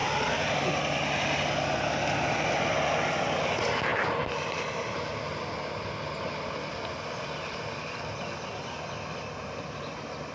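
Tractor engine running steadily while it tills a flooded rice paddy, under an even haze of noise. A few sharp clicks come about four seconds in, one of them the loudest sound here, and the engine sound then grows fainter.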